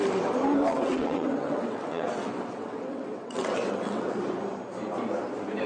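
Indistinct voices of several people talking in a room, with no clear words.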